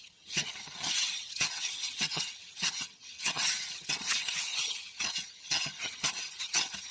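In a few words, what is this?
digging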